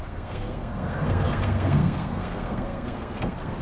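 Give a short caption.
Wind buffeting the microphone over the wash of sea water against a boat hull.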